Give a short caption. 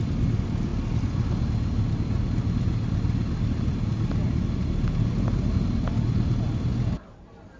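Street traffic: motorcycle and car engines running with a steady low rumble.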